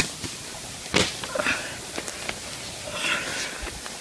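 A few light knocks and rustles of things being handled, with one sharp knock just over a second in and a smaller one near the start.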